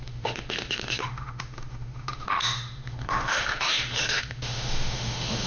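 A pull-tab can of cat food being opened and handled over small stainless-steel bowls: a quick run of clicks and clinks, then bursts of scraping.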